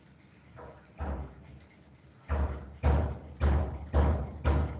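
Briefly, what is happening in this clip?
A series of heavy knocks or thuds.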